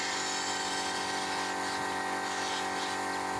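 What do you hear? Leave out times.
Air spray gun with a cup underneath hissing in repeated short bursts as paint is sprayed, over a steady machine hum.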